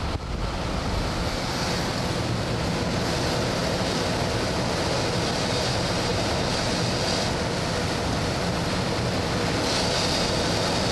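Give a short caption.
Steady rush of airflow past a glider's canopy and through the cockpit in flight, with no engine.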